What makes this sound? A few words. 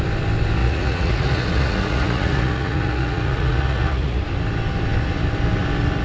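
motorcycle engine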